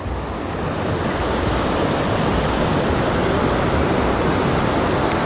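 Rocky stream rushing through small rapids over boulders into a pool: a steady, loud rush of water.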